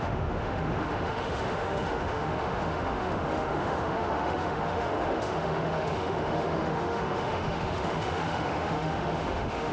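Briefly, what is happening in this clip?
Airbus A330-300 jet airliner landing: the loud, steady noise of its engines as it touches down and rolls out along the runway.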